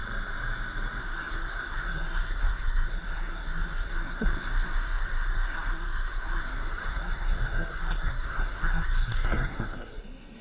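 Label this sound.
bath tap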